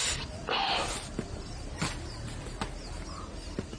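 Footsteps on a hard floor: sharp single clicks about every half second to second. Two short rushing noises come in the first second.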